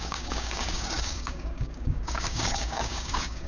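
Yellow kraft paper padded mailer being handled and turned over in the hands, its paper crinkling and rustling with a few sharp crackles.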